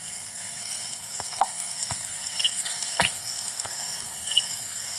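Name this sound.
insects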